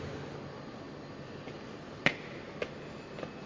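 Footsteps on steel stair treads: three sharp clicks about half a second apart, the first the loudest, over a steady low hum.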